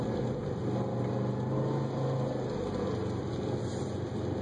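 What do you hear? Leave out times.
2012 Subaru WRX's turbocharged flat-four engine running at low revs, heard from inside the cabin while driving on snow.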